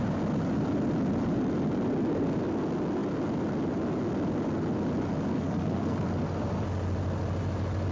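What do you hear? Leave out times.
Radial engine and propeller of a 1941 Waco biplane running steadily, heard from the open cockpit with wind rushing past.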